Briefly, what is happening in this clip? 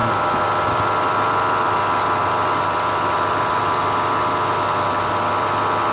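Car engine running with a loud noise from a damaged alternator, a steady whine over the engine sound.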